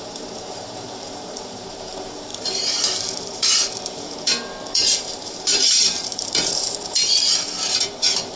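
Metal spatula scraping across a dosa pan as it is worked under a slice of French toast frying in butter: a run of short, sharp scrapes starting about two seconds in, over a faint steady sizzle.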